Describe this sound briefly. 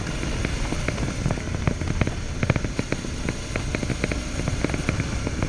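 Suzuki V-Strom 650 V-twin running steadily under way on a trail, with a constant crackle and patter of gravel under the tyres and against the bike.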